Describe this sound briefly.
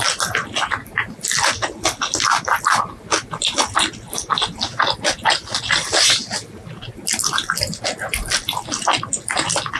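Close-miked chewing and biting of mouthfuls of curry and rice eaten by hand.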